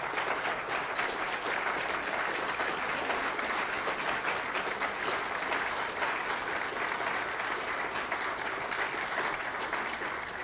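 Audience applauding steadily, a dense patter of many hands clapping that eases off near the end.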